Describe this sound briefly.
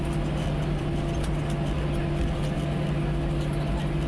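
Steady cabin noise of an Airbus A321 taxiing, heard inside the cabin: the engines' idle hum with a few constant low tones over a broad rush of air.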